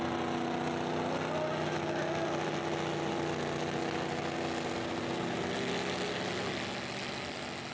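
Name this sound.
race car engine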